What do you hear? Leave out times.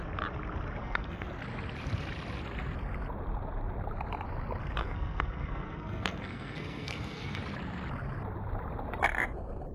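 Creek water running steadily, with scattered sharp clicks and clacks from a metal-handled balisong being flipped.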